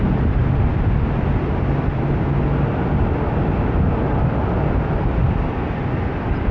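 General Electric GE90 turbofan engines of a Boeing 777 running as the jet rolls slowly along the runway, a steady, broad engine rumble.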